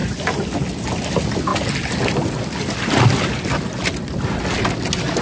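Water sloshing around a small outrigger boat, with wind on the microphone and scattered light knocks from the boat, and one louder thump about three seconds in.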